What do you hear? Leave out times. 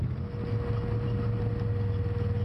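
Quad ATV engine running as it is ridden over a rough trail, its note rising and falling with the throttle.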